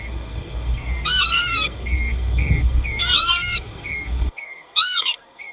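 Northern lapwings giving wheezy 'pee-wit' calls: about four rising-then-falling notes, with short high chips in between. These are the alarm calls of a lapwing disturbed near its eggs or chicks.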